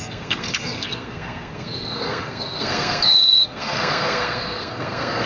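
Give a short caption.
High, thin bird whistles.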